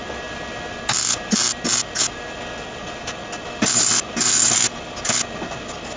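Wire-feed (MIG) welder arc welding steel in seven short bursts, four quick ones and then three more after a pause. About five and a half seconds in, a steady low hum starts.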